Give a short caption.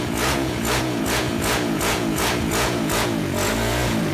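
Air-cooled single-cylinder four-stroke engine of a Kawasaki KLX dirt bike, fitted with a special camshaft, revved up and down in quick repeated throttle blips through an aftermarket exhaust.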